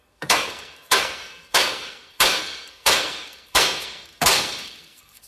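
Hammer striking a vehicle's steel steering knuckle seven times at an even pace, about one and a half blows a second, each blow clanging and ringing briefly. The blows are knocking the outer tie rod end's tapered stud loose from the knuckle.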